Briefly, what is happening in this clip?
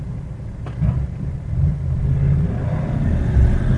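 Car interior sound picked up by a dash cam's built-in microphone: low engine and road rumble.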